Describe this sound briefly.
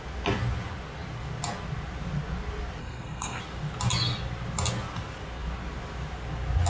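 Computer mouse clicking.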